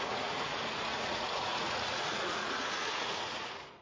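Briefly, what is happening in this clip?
Marx 1666 tinplate steam locomotive, with a double-reduction electric motor, pulling its freight cars on tubular three-rail O-gauge track: a steady mechanical rattle and whir of the motor and metal wheels on the rails.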